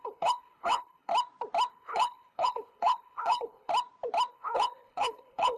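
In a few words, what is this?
watercock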